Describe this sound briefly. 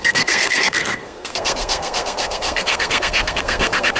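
Swiss Army knife saw blade sawing through a tree branch, trimming a slingshot fork's arm to length: quick, even back-and-forth strokes.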